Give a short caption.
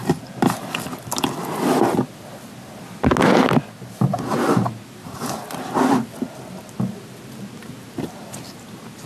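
Fingers poking and pressing soft slime, giving clusters of small crackling clicks and pops.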